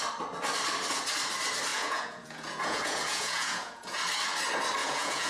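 Metal putty knife scraping old veneer off a wooden cabinet panel, a scratchy rasp in several long strokes with short pauses between them.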